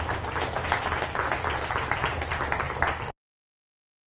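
Audience applauding: dense, steady clapping from many hands that cuts off suddenly about three seconds in.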